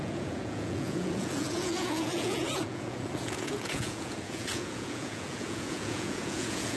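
Steady rush of a river in spate. Over it, tent fabric rustles and there are a few sharp knocks, the loudest about three and a half and four and a half seconds in, as the tent door is pushed open.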